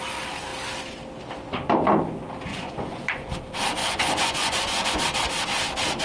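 An aerosol can of pre-painting prep cleaner hisses as it is sprayed onto the bare sheet-steel floor pan. There is a knock about one and a half seconds in. From about halfway, a rag wipes back and forth over the steel in quick rubbing strokes, about four a second.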